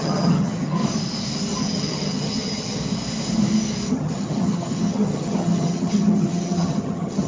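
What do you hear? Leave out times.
Running noise inside an FGC 112 series electric train at speed: a steady low rumble from wheels and track.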